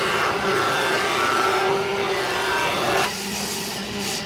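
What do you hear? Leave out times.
Jointer (surface planer) running with a steady motor hum as a hardwood board is fed across its cutterhead. Each pass brings a long rush of shaving noise, and the hum stands out alone between passes.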